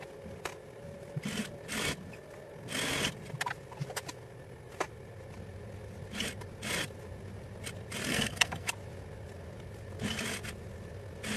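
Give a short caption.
Juki industrial sewing machine.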